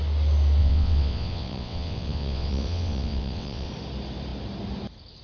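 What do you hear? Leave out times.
Many short, high calls of common swifts and house martins flying round the eaves, chirps and screams coming in quick clusters.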